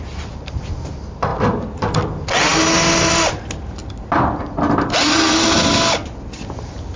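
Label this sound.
cordless drill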